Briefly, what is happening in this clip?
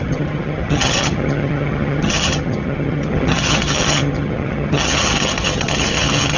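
Electric arc welding on a steel rake.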